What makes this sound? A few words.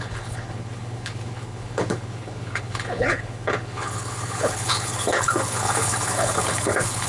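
faucet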